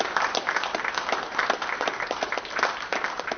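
Audience applauding, many hands clapping steadily, thinning out near the end.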